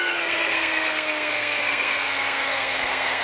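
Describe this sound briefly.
DeWalt table saw driven by the brushed universal motor from a 2.2 kW Bosch angle grinder, running continuously with a steady whine.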